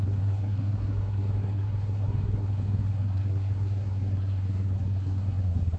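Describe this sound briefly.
Honda side-by-side UTV's engine running steadily as it drives.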